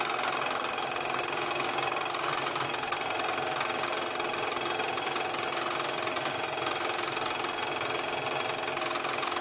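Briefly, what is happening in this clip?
Vertical milling machine running, its spinning cutter taking a shallow cut across the crown of a hypereutectic aluminium piston as the table feeds it through, reducing the piston's compression height.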